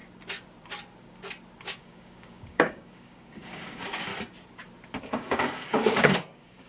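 Oil sprayer spritzing oil onto breaded chicken legs in an air fryer basket, about two short sprays a second. A knock about two seconds in as the sprayer is set down, then scraping and clattering as the basket drawer is slid into the Paula Deen 10 qt air fryer. A short high beep near the end.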